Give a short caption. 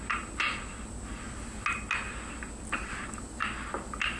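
Wooden rolling pin rolling out dough on a table.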